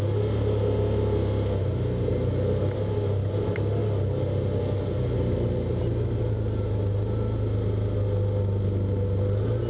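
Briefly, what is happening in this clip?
Side-by-side UTV engine running at a steady low speed along a rough dirt trail, heard from inside the cab, its pitch stepping up and down a little now and then.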